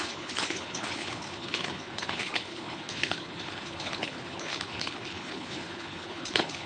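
Clear plastic stretch wrap crinkling and crackling in irregular bursts as hands pull and cut it off a parcel, with the sharpest crackles near the end, over a steady low hum.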